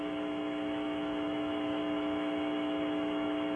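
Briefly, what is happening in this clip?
Steady electrical hum made of several unchanging tones, with one low tone the strongest, heard on a narrow radio-quality audio line.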